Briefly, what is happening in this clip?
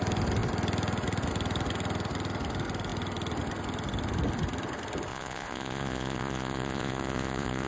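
Tecumseh AQ148 single-cylinder petrol engine on a cylinder lawn mower running steadily.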